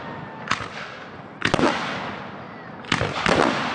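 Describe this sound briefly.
Aerial firework shells bursting.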